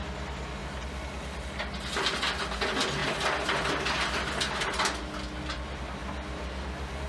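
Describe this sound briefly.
Small Volvo excavator's diesel engine running steadily, heard from the cab.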